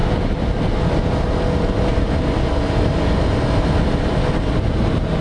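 Yamaha YZF-R3 parallel-twin motorcycle engine running at a steady cruise, its note holding an even pitch under the rush of riding wind on the microphone.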